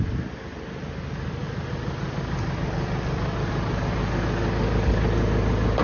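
Engine idling steadily, growing gradually louder, with one sharp click about six seconds in.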